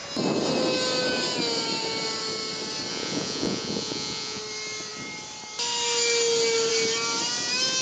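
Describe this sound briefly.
64 mm electric ducted fan of an RC F-16 model jet, spun by a 5800KV brushless motor, whining in flight overhead.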